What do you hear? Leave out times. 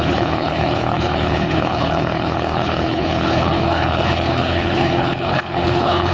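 Piston engine and propeller of a light single-engine plane running steadily at taxi power.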